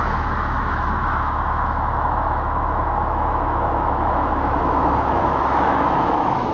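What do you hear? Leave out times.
BMW M5 E61's V10, breathing through its standard rear silencers, on the move.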